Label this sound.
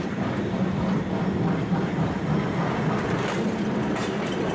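train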